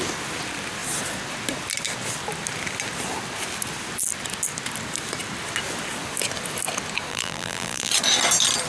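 Wood fire crackling in a small metal fire grill, with scattered sharp pops. A glass whisky bottle is handled with light clinks, and a short rasping burst about eight seconds in as its screw cap is twisted off.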